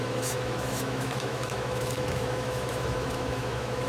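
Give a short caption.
A sheet of paper being folded and creased by hand: scattered short crinkles and scrapes as fingers press down the folds, over a steady low hum.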